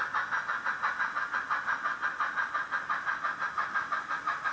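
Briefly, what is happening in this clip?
S scale model train running past on the layout: a steady mechanical sound that pulses at a fast, even rhythm.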